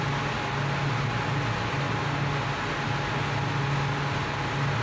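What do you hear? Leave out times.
Steady background noise: an even hiss with a low hum and a thin, steady high tone, unchanging throughout with no distinct events.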